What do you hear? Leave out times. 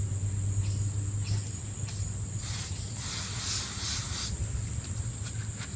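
Garden hose spray nozzle spraying water onto a dog's coat in bursts.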